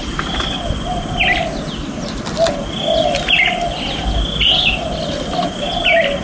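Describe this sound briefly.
Several birds calling and chirping at a feeding table: many short, high chirps, over lower repeated coos.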